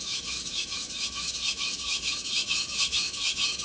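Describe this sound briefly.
A steel kitchen knife blade being stroked quickly back and forth on a wet whetstone, giving a rapid, even rasping scrape.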